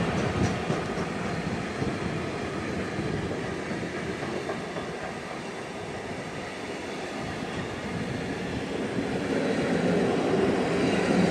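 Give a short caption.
Container freight train passing close by, hauled by a Class 186 (Bombardier TRAXX) electric locomotive.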